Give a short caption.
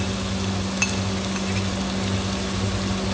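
Food sizzling as it fries in a pot and is stirred, with a few sharp clinks of the utensil against the pot, over a steady low hum.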